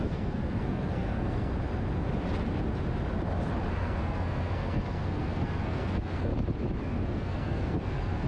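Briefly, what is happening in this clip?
Truck driving at highway speed: a steady drone of engine and road noise, with wind buffeting the microphone.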